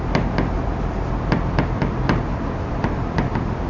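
A pen tip tapping and ticking on the glass of a smart board during handwriting: about eight light, irregular taps.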